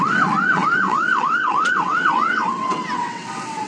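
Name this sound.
siren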